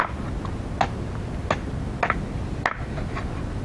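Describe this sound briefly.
A large knife chopping on a round wooden board.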